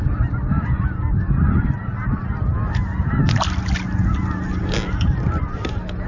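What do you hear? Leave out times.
Motorized kayak's motor humming steadily as it trolls.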